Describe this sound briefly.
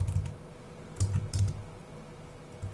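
Typing on a computer keyboard: a few short runs of keystrokes with pauses between them, as a search term is entered.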